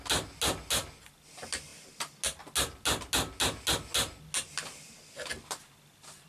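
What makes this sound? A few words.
hand saw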